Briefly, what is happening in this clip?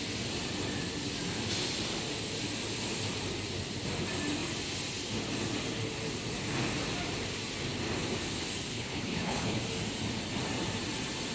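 Aluminium coil processing line running: a steady, loud mechanical noise from the rollers and winding machinery as colour-coated aluminium strip is fed through and rewound onto a coil.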